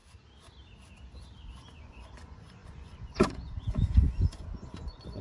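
A sharp metallic click about halfway through, then a few dull knocks and small clicks, as a hex key is worked into the 8 mm fill plug on the manual transmission's case.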